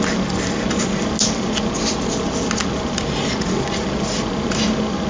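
Hands sliding and setting down small paper-faced magnet cut-outs on a wooden tabletop: faint, scattered scraping and rustling, with one sharp click about one and a half seconds in, over a steady low hum.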